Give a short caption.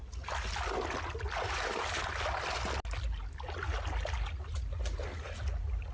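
Shallow pond water sloshing and splashing in irregular bursts as hands work in the water and mud around a bamboo eel trap.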